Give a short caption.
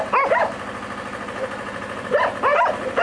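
Several kennelled dogs barking repeatedly.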